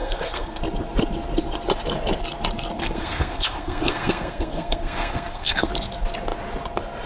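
Close-miked chewing of a soft wax bottle candy filled with fruit jam: quiet, wet, irregular clicks and squishes, with a few sharper clicks spread through.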